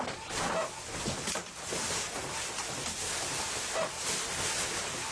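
Rustling of a padded nylon jacket as it is pulled on, with scattered brief scuffs over a steady hiss.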